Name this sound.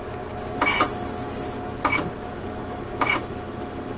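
hard drive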